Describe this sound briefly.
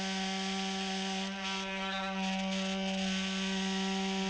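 Cordless power cold knife running steadily, an even-pitched buzzing hum that holds throughout, as its oscillating blade cuts through the urethane bonding a broken rear window glass into the cab frame.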